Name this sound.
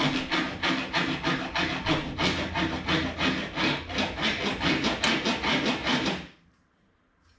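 metal file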